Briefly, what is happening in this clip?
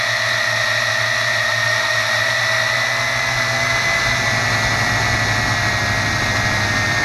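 Tarantula X6 quadcopter's electric motors and propellers whining steadily, heard from its onboard camera.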